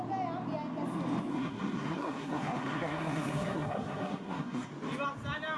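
Indistinct chatter of several people talking at once, with one voice becoming clearer near the end.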